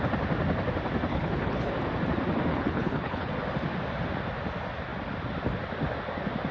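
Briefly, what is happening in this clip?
Several UH-60 Black Hawk helicopters running together with rotors turning, some lifting off: a steady blend of turbine noise and fast rotor beat.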